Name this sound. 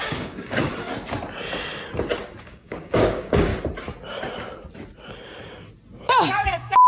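censor bleep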